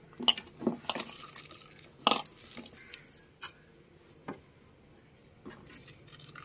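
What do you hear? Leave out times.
A steel spoon scooping and tapping on a steel plate of gram flour, with irregular clinks, while onions and flour are mixed by hand in a steel bowl.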